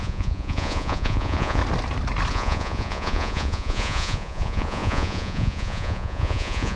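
Wind buffeting an action camera's microphone at speed, a heavy continuous rumble, with tyre noise and rapid clattering rattles from a mountain bike riding down a wet dirt trail.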